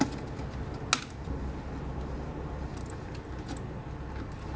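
Small metal clicks and clinks of bolts and a socket wrench as the intake manifold bolts are started by hand. One sharp clink about a second in is the loudest, and fainter ticks follow over a steady low hum.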